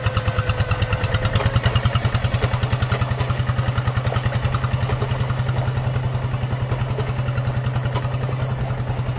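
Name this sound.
hand tractor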